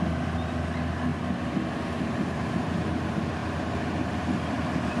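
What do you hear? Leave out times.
Caterpillar crawler bulldozer's diesel engine running steadily at work, with the clatter of its machinery.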